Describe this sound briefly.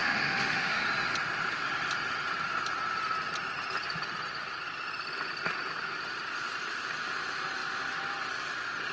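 Kymco Agility City 125 scooter ridden at low speed.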